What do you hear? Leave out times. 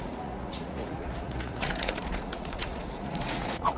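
Scattered rustling and clicking from a door being opened and a plastic packet being handled.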